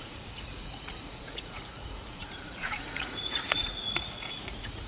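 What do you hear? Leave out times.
Insects chirring in a steady high-pitched drone.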